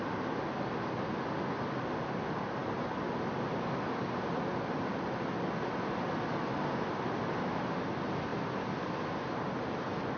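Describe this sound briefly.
Inside the cabin of a Peugeot 208 1.2 PureTech 110 at motorway speed, about 135 to 150 km/h: steady tyre and wind noise with the engine running underneath, rising slightly in loudness as the car gains speed.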